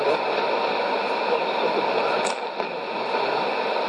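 Shortwave AM broadcast coming through a Sony ICF-2001D receiver tuned to 11580 kHz: a weak voice under a steady hiss of static. A brief click comes about two and a half seconds in.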